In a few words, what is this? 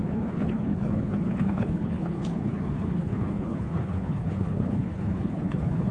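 background rumble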